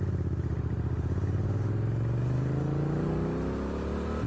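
Yamaha FZ-07's 689 cc parallel-twin engine breathing through a LeoVince full exhaust system, accelerating under way. The engine note rises steadily for about four seconds, then drops sharply near the end.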